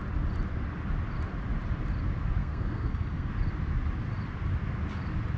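Outdoor background noise: a steady low rumble with no distinct events, and a faint high chirp repeating a little more than once a second.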